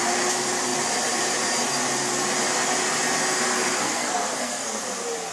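Hoover Preferred upright vacuum cleaner running loud and steady, just switched on. About three and a half seconds in its pitch starts falling, as when the motor winds down.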